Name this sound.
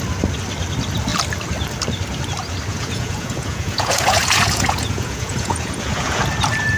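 water splashing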